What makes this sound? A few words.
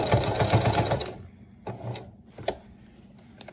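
sewing machine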